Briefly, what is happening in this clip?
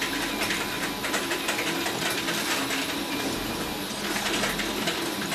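RepRap Huxley 3D printer running a print: its stepper motors whir and buzz in short, changing runs as the print head lays down plastic filament, over a faint steady whine.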